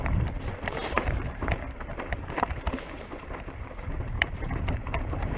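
Mountain bike on a loose-stone trail: scattered clicks, knocks and rattles from stones and the bike over a steady low rumble.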